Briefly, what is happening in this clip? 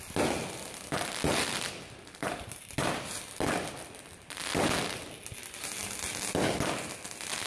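Two 16-shot consumer firework cakes firing together.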